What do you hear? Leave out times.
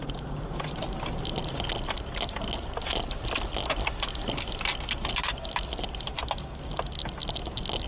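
Off-road vehicle driving slowly over a rough gravel track: a low steady engine hum with frequent irregular rattles, clicks and knocks from the cabin and the stones under the tyres.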